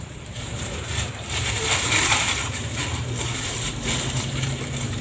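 Plastic bag crinkling as it is worked open by hand over a glass, loudest about two seconds in, over a low steady hum.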